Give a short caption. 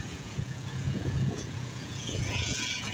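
Motorcycle engine running steadily while riding, with gusty wind buffeting the microphone.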